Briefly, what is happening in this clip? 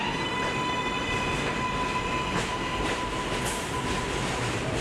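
R160A-1 New York City subway train pulling out of a station and running away down the track: a steady rumble of steel wheels on rail with clacking over the joints.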